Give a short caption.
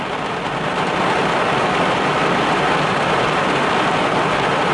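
Heavy rain falling on a car's roof and windshield, heard from inside the cabin.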